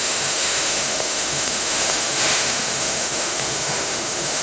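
Marinated pork ribs (dwaeji galbi) sizzling steadily on a wire grill grate over charcoal.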